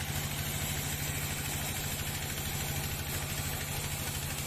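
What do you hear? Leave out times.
Sawmill bandsaw running with its blade ripping lengthwise through a teak log: a loud, steady machine hum with the hiss of the cut above it.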